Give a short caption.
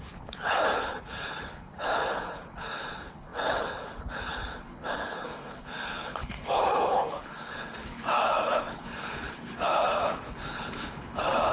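A man breathing hard.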